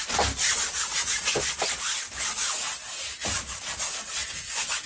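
Wide flat paintbrush scrubbing paint onto a stretched canvas: a dry, scratchy rubbing made of many quick back-and-forth strokes.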